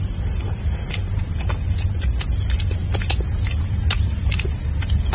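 Steady, high-pitched insect chorus, with scattered faint clicks and taps.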